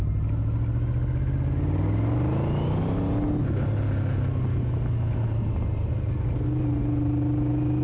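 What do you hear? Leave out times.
Yamaha VMAX 1200's V4 engine under way.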